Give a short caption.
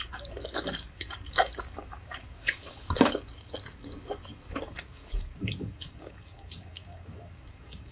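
Close-miked eating sounds as leafy vegetable soup is eaten by hand: wet squishes of fingers in the greens, mouth clicks and chewing.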